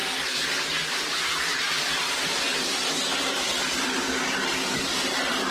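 Hose spray nozzle running steadily, spraying water onto a lathered dog's coat and a tiled shower floor: an even hiss with a faint steady hum beneath it.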